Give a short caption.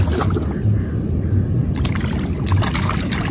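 Water splashing and sloshing as people play in a shallow river mouth, over a steady low rumble of wind on the microphone.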